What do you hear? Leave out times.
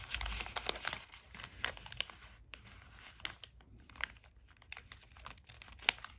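Origami paper rustling and crinkling as hands slot folded units of a paper star into one another and press them flat. It comes as irregular rustles with many small sharp ticks.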